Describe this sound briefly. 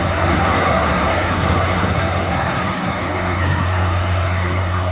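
Plasser & Theurer Unimat Compact 08-275/3S track tamping machine running along the rails, its diesel engine giving a steady low drone.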